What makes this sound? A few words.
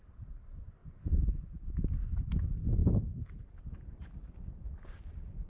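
footsteps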